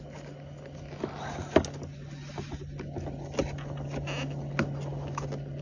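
A few sharp clicks and taps of a plastic switch and its connector being handled and pushed against a plastic mounting plate, the loudest a little under two seconds in, over a steady low hum.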